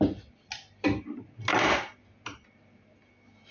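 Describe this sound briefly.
Kitchenware being handled.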